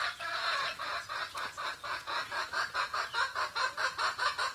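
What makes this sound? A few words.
chicken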